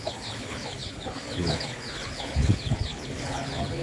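A bull eating wet feed mash (kombor) from a concrete trough, with a louder burst of low munching and slurping a little past the middle. Behind it, short high peeping calls of chickens or small birds repeat about three times a second.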